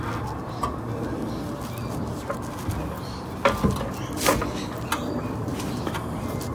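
Hand tools working at a car's rear differential: a few sharp metallic clicks and knocks, the loudest about three and a half seconds in, over a steady low hum.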